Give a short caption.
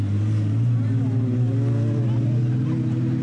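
Engines of several 1800-class autocross cars racing on a dirt track, revving up and dropping back over and over as they accelerate and lift through the corners.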